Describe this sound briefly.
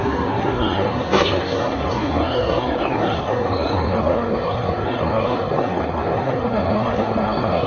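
Steady outdoor background noise with a few short bird chirps.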